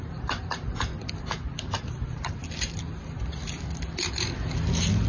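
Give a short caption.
Scattered metal clicks and rattles of a Daisy lever-action BB air rifle being handled.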